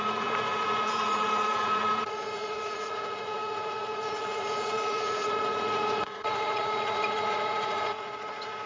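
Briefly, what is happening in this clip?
Combination jointer-planer running, its spinning cutterhead shaving boards fed over it.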